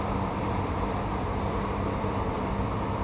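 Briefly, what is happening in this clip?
Outboard motor of a Tracker Targa V18 Combo fishing boat running at low speed, with wind and water rush over the hull.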